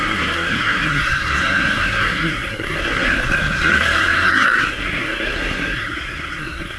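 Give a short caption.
Honda CRF250X dirt bike's single-cylinder four-stroke engine running at low revs, the throttle opened and closed in small blips while the bike crawls over rocks and ruts. Clattering knocks from the bike come throughout.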